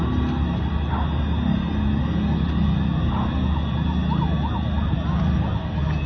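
Sirens sounding over a dense, steady din of street noise, with quick rising-and-falling yelp sweeps in the second half.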